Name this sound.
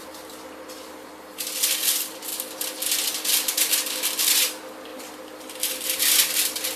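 aluminium foil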